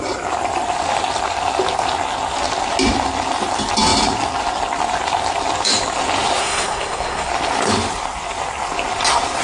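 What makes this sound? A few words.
cooking food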